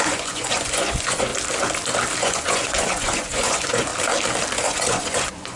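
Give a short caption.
Hand-held wire whisk beating an egg into creamed butter and sugar in a glass bowl: a fast, irregular run of clicks and scraping as the wires hit the glass and churn the batter.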